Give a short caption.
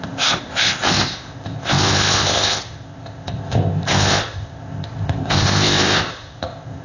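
Cordless impact wrench running in four short bursts of hammering, with smaller clicks and knocks in between.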